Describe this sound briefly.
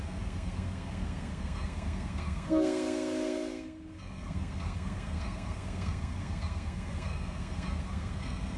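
Locomotive's diesel engine running steadily as the train rolls along the track.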